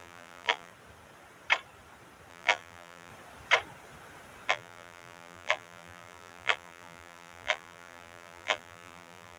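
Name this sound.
clock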